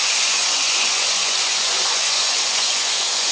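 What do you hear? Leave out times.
Potato strips deep-frying in hot oil in a pan: a steady sizzle.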